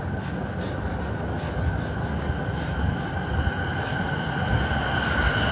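Electric commuter train approaching, a high steady whine growing louder over the second half above a low rumble.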